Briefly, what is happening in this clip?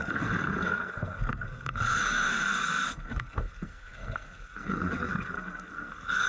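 Scuba diver breathing through a regulator.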